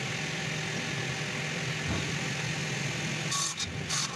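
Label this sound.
machine motor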